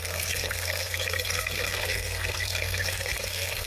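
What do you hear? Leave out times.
Small mountain stream running over stones in a shallow channel: a steady babble of flowing water.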